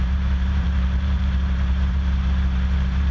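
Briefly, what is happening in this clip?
Hovercraft engine and fan running steadily while the craft cruises over water: a loud, even drone with a strong low hum that does not change pitch.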